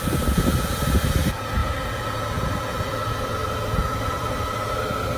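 A 130 CFM high-flow electric cooling fan running, blowing air through a duct onto a truck's alternator: a steady rush of air with a steady whine, over an engine running underneath.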